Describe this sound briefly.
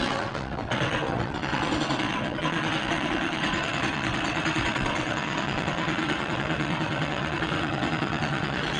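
Roller coaster chain lift hauling the train up the lift hill.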